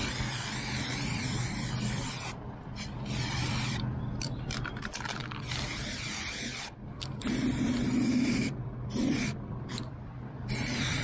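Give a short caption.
Aerosol spray can of primer hissing as it coats a saildrive leg, sprayed in many bursts with short pauses between them.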